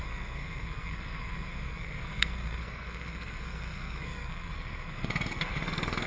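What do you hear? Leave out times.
Rental go-kart's small petrol engine idling steadily, heard from on board the kart.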